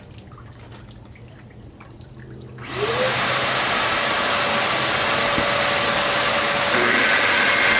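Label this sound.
sanding machine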